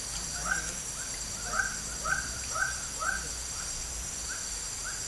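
Crickets and other insects trilling steadily in a swamp, with an animal's short call repeated about twice a second, loudest around two to three seconds in and fading toward the end.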